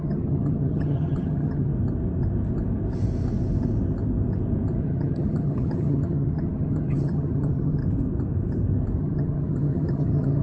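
Steady low rumble of road and engine noise inside a moving car's cabin at highway speed, with faint, regular ticking from the turn indicator.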